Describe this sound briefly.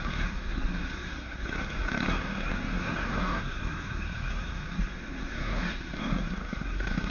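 Dirt bike engine running under way on a trail, its revs rising and falling with the throttle.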